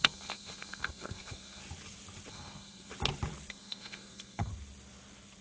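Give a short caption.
Cola fizzing in an ice-filled tumbler, with scattered clicks and knocks as a plastic soda bottle is handled and capped.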